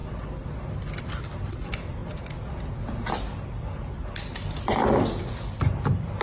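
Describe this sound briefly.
Handling sounds from fitting a steel tie-wire reel into a cordless rebar tying gun: scattered sharp clicks and taps of plastic and metal.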